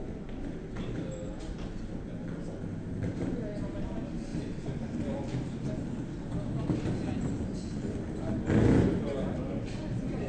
Centre, Ottignies-Louvain-la-Neuve, Belgique - The station
In the train station main corridor, people are discussing early in the morning. Everybody is weary !